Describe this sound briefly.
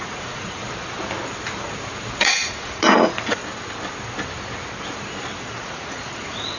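A hammer tapping the green end cover of a 10 kW generator onto its housing to seat it.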